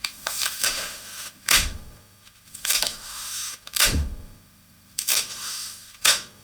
Sound effects > Objects / House appliances
Tape Pull Rip
Pulling and ripping pieces of office tape. Use how you'd like. Recorded on Zoom H6 and Rode Audio Technica Shotgun Mic.
ripping, pull, office, pulling